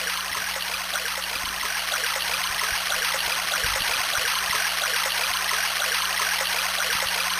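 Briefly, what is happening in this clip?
Fisher-Price Ocean Wonders Aquarium Soother playing its steady rushing-water sound, with a low steady hum underneath.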